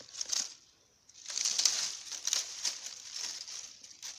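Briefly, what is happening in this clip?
Dry dead leaves and brittle twigs rustling and crackling as a hand pushes through a tangle of dead brush.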